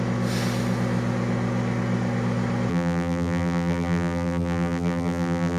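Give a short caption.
Countertop microwave oven running its heating cycle: a steady low hum.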